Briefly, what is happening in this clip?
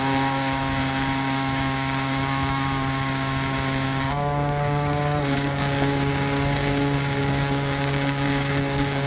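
Onboard electric drive of a radio-controlled Rescue 17 fireboat running under way, a steady motor whine that shifts pitch in steps a few times as the throttle changes, over water rushing past the hull.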